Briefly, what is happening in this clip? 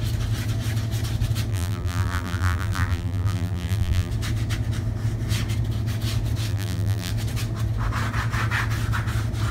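Paintbrush bristles scrubbing acrylic paint onto canvas in repeated scratchy strokes that come in spells, with a few faint taps. A steady low hum runs underneath.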